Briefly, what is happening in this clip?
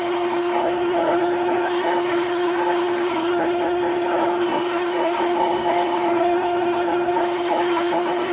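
Simulated CNC lathe machining sound from a lathe simulator.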